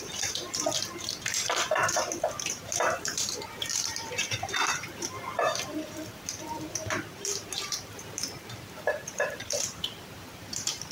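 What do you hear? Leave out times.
Hands rubbing chermoula marinade into a whole raw fish on a ceramic plate: faint, scattered small clicks and handling sounds, with a few sharper clinks against the dishes.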